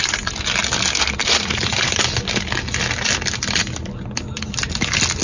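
Plastic wrapper of a frozen confection being torn open and crinkled in the hands: irregular crackling, loudest about one and a half seconds in.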